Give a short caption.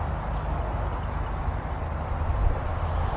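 Steady wind rumble on the microphone in an open field.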